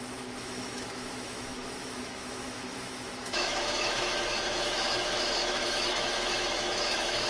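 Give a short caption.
Mini lathe running with a steady motor hum and a few light clicks as the tool is set.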